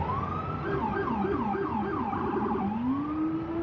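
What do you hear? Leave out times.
Fire engine siren over city traffic noise: a slow falling wail.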